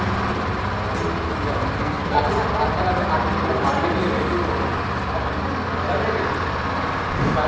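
KTM Duke 200's single-cylinder engine idling steadily, with faint voices in the background.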